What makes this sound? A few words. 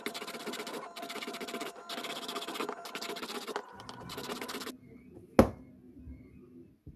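hand saw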